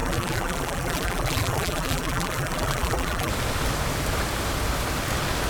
Soundscapes > Nature
Arizona Monsoon, Rain sound
Rain from a Monsoon in Arizona, recorded by me on July 6th 2025, with the occasional far away thunder roaring. Around #11:35 is a BIG close-by lightning strike! My first soundscape recording, there may be faint background noises from time to time!
Arizona, Lightning, Monsoon, Rain, Storm, Thunder, Thunderstorm, Weather